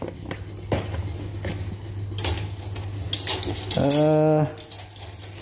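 Rustling and light clicks of a kraft-paper coffee bean bag being handled and put aside. About three and a half seconds in comes a short, steady hummed voice sound.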